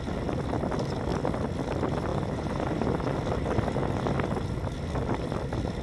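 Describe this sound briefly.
Steady wind rush and road noise on the microphone of a handlebar-mounted Cycliq Fly12 CE bike camera while a road bike is ridden at about 30 km/h.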